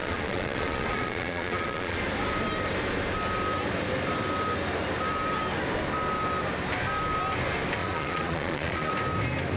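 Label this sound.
reversing alarm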